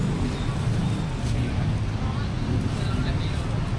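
Steady low rumble of street traffic, with faint voices in the background.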